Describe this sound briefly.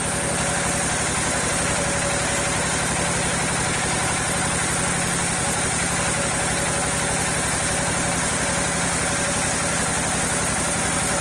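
Log bandsaw mill running as its blade cuts through a giant teak log: a steady machine hum under a dense sawing hiss.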